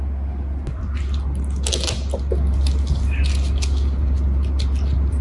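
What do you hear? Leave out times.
Scattered small clicks and rustles of a baby monkey handling spiky rubber toy balls on a foam play mat.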